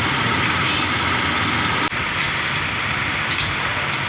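Steady road-traffic noise from the street, with a few faint light clicks in the second half.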